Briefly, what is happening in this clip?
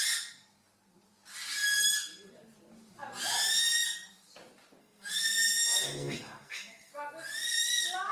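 Tame barn owl screeching repeatedly.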